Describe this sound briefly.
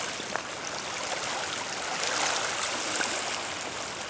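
Small waves lapping over the stones of a pebbly lakeshore in shallow water.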